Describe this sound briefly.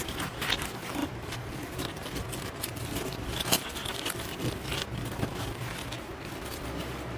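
An assembled cardboard jigsaw puzzle being broken up by hand and its pieces slid across a tabletop: a continuous run of small clicks and scraping.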